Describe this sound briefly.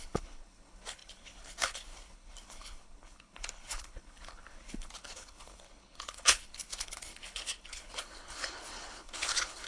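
Hands handling a small cardboard box.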